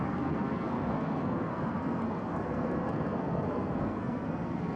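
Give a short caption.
City road traffic: cars and vans driving past in a steady wash of engine and tyre noise.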